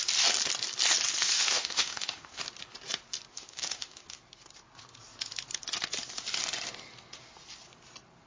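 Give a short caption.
A Topps Mega Match Attax trading card pack wrapper crinkling and tearing as it is ripped open by hand.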